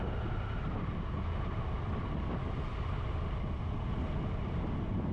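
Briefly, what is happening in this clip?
Motorcycle engine running as the bike rides along, with wind and road noise.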